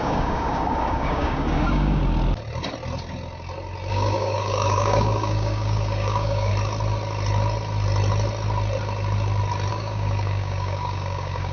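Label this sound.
truck engine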